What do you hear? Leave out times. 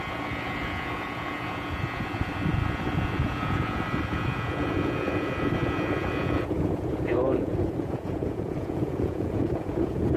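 Window-type air conditioner running, its compressor and fan giving a steady hum with a high whine.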